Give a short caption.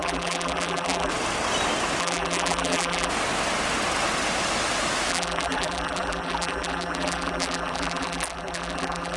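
Steady roar of ocean surf breaking on a sandy beach.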